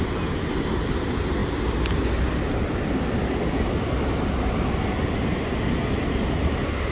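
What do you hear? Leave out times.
Steady roar of Niagara Falls and the churning whitewater below it: a dense rushing noise with a heavy low rumble.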